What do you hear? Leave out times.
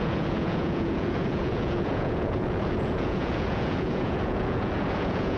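Heavy wind noise buffeting a helmet-mounted camera microphone on a sport motorcycle at highway speed, a steady rush that buries the engine.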